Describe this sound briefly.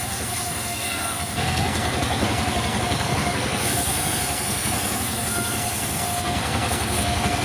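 Vertical bandsaw mill running with a steady whine while a log is fed through the blade in repeated cuts.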